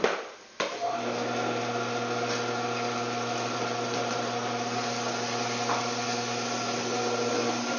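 Commercial vegetable cutter switched on about half a second in, its motor running with a steady hum while cheddar cheese is pushed through the grating disc, then switched off near the end.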